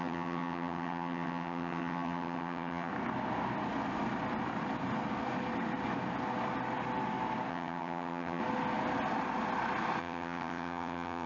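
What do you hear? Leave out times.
Eurocopter EC155 B1 helicopter running on the pad, rotors turning: a steady turbine whine from its twin turboshaft engines over the rotor noise.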